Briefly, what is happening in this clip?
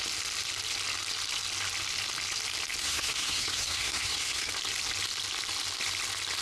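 Chika (Japanese surf smelt) deep-frying bare in hot oil without batter, a steady, dense crackle and sizzle of many fine pops.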